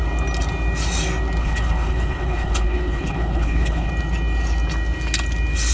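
Steady low hum of a car idling, heard inside the cabin, with scattered light clicks and rustles of a plastic fork working through food in a styrofoam takeout box.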